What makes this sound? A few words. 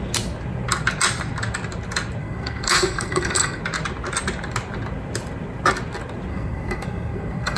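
Lego bricks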